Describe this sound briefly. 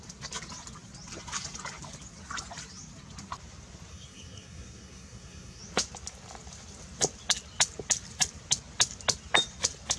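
Water splashing and sloshing in a steel basin as raw pork ribs are washed in a stream, with scattered clinks.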